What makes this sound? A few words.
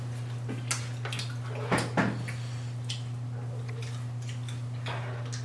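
cutlery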